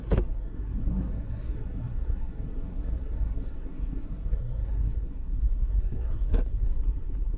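Jeep driving slowly over a rough, rocky gravel track: a steady low rumble of engine and tyres, with two sharp knocks, one about half a second in and one about six and a half seconds in.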